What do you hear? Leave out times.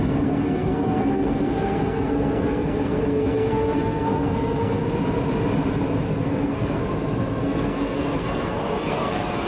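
Inside an X10 electric commuter train pulling away from a station, its traction motors whine in several tones that rise steadily in pitch as it speeds up, over the rumble of wheels on rail.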